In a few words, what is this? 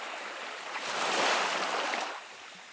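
ocean waves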